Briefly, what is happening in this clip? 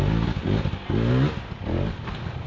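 Two-stroke enduro dirt bike engine running under changing throttle.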